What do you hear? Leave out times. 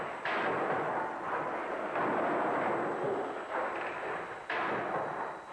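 Victorian steam beam pumping engine running.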